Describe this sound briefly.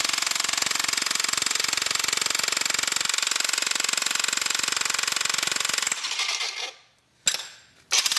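VEVOR electric jackhammer running with a rapid, steady hammering.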